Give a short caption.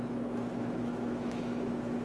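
A few faint, sparse clicks from a laptop's keys over a steady hum in the room.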